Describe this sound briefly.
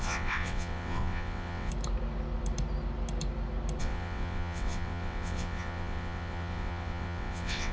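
Scattered clicks of a computer mouse and keyboard, some in quick little runs.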